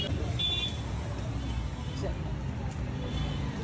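Street traffic noise with a steady low rumble, and two short, flat, high-pitched toots in the first second, like a vehicle horn.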